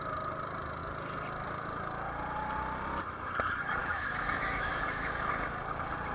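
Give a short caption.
Go-kart engine heard from onboard the kart, its pitch climbing and dropping over and over as it accelerates out of corners and eases off into them.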